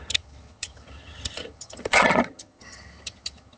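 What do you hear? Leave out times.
Small socket ratchet clicking and metal tools clinking as the hold-down bolt of an ignition coil is loosened.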